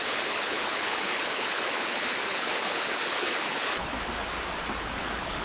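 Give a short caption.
Steady rushing of a shallow rocky rainforest river.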